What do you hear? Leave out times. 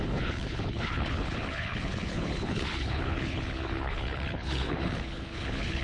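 OMPHOBBY M7 radio-controlled helicopter flying aerobatics, its rotor and drive running with a pitch that shifts up and down through the manoeuvres. Strong wind buffets the microphone throughout.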